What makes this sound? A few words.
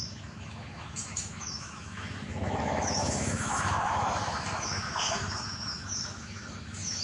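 bird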